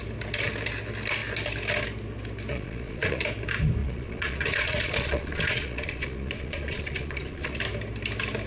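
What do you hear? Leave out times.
Toy packaging being handled and pulled apart while a WWE Elite action figure is unboxed: irregular clusters of clicks and crinkles.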